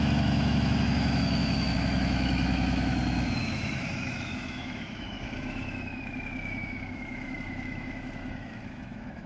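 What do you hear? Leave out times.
Freightliner FLD 120 truck tractor's diesel engine idling.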